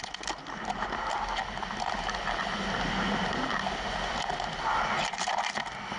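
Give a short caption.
Skis scraping and crackling over packed snow on a downhill run, with wind rumbling on the microphone.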